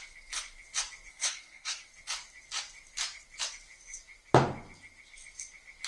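Hand-twisted salt grinder grinding coarse salt over raw steak: a steady run of crunchy clicks, about two a second. About four seconds in comes one loud knock as the grinder is set down on the table, followed by a few clicks of a pepper grinder starting.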